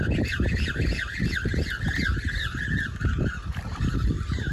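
Handling noise: a cloth sleeve rubbing and bumping against the phone's microphone in irregular muffled thumps, while a thin, wavering chirping runs on above it.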